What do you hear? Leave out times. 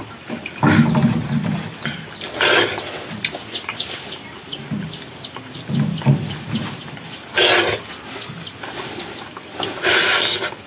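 A person eating rice and curry with his hand: chewing, with a few short, louder mouth and hand sounds, and fingers working food on a steel plate. A bird chirps faintly in the background, a string of small high chirps.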